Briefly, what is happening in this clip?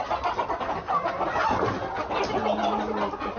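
A flock of chickens, hens and roosters, clucking and calling over one another.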